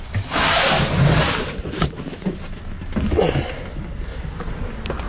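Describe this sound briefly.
Handling noise inside a box truck as someone moves among plastic storage totes.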